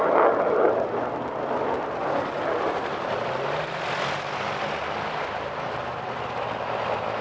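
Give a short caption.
Propeller warbird engines.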